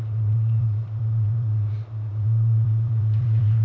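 A steady low-pitched hum that holds one tone throughout, with a brief soft hiss right at the start.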